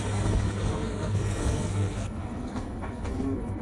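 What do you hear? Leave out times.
Electric meat slicer running, its circular blade cutting thin slices of cured meat, with a steady motor hum underneath.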